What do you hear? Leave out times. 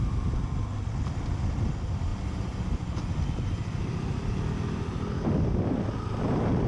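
KTM Duke 125's single-cylinder four-stroke engine running under way at around 40 km/h, its pitch rising and falling with throttle and gear changes, buried in heavy wind buffeting on an unprotected action-camera microphone.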